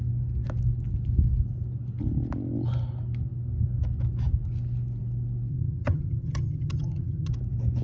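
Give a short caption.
Scattered small clicks and scrapes of a rubber steering-rack bellows being worked by hand and with an ice pick over the rack housing.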